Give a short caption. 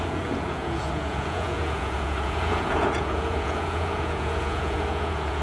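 Volvo EC210BLC excavator's diesel engine running steadily under working load, with a steady whine, while knocks and cracks of digging come at irregular intervals.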